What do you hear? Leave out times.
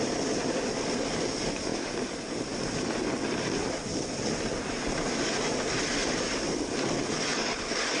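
Snowboard riding down a slope.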